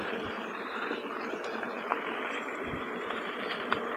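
Electric unicycles rolling along a sandy dirt track: a steady rush of tyre and wind noise, with a faint tick about two seconds in and another near the end.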